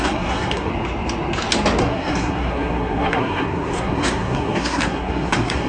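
Handling noises from a slim external disc drive and a laptop on a wooden bench: a sharp click about a second in, scattered light clicks and rubs, and a dull thump near the end, over a steady low hum.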